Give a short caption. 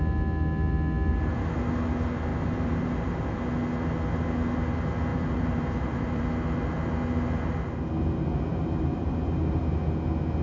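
Airbus A320 passenger cabin in flight: the steady roar of the jet engines and airflow, with steady engine tones on top that shift in pitch a few times.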